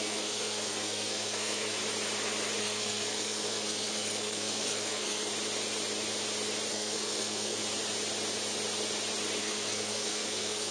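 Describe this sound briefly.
Zenith STOL CH750 light aircraft's engine and propeller running steadily in cruise, a constant drone with an even hum, under heavy wind rush over the microphone.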